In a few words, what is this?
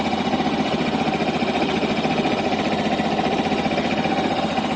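scooter engine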